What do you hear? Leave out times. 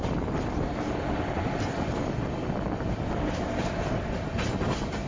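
Passenger train running on the rails: a loud, steady rumble of wheels on track with scattered clicks and clatter.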